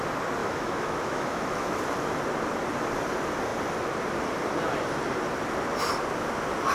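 Steady rushing of river water, an even noise throughout. Two brief short sounds come near the end.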